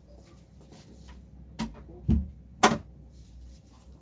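A room door being shut: a few light knocks, a dull thump a little over two seconds in, then a sharp latch click just before the three-second mark.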